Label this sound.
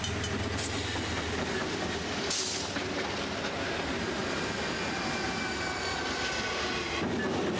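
crossing bell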